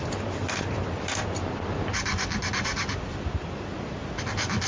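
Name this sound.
file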